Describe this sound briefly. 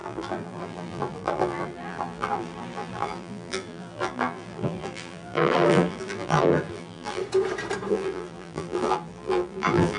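Irregular clicks, clatter and knocks as a car amplifier's metal cover plate and finned casing are handled, screwed down and set on a workbench.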